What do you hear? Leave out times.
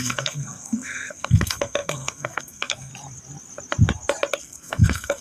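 A man's heavy thumps and scuffles on bare earth: four dull blows among quick clicks and rustling.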